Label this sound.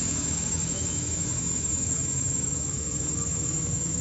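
vehicle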